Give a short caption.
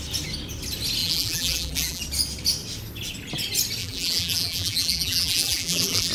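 Many small birds chirping and chattering without a break, a dense high-pitched chorus.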